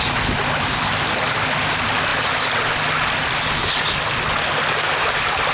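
Small waves lapping and washing onto a stony lakeshore, a steady even wash, with a faint low hum underneath.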